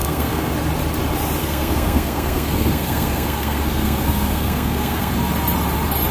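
Kobelco mini excavator's diesel engine running steadily as the machine digs and swings its bucket of soil.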